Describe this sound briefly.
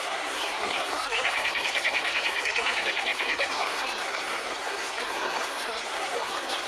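Small songbirds singing over the steady rush of running water, like a stream.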